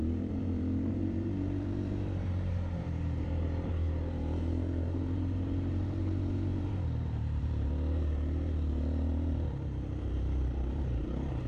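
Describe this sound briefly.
Dirt bike engine running under constantly changing throttle on a rough trail, its pitch rising and falling over and over as the rider accelerates and backs off.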